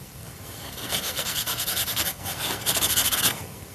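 Compressed charcoal stick scratching on drawing paper in quick, short hatching strokes, several a second, starting about a second in. The loudest run of strokes comes near the end.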